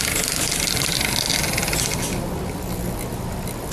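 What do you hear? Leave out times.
N scale Bachmann DDA40X model locomotive chassis running on track.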